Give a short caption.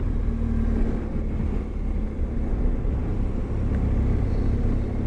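Motorcycle engine running steadily on the move through town traffic, with road and wind noise.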